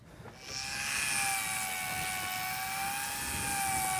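Electric fishing reel's motor whining steadily as it winds in line, starting just under a second in.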